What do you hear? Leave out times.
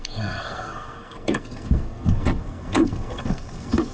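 RV holding tank draining through the clear sewer elbow and hose, liquid running steadily.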